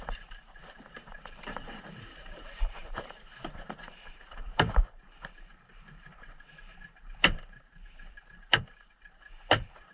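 Boat engine running steadily, with four sharp knocks in the second half.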